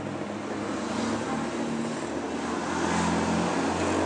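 Steady street traffic noise with a low hum underneath, growing a little louder toward the end.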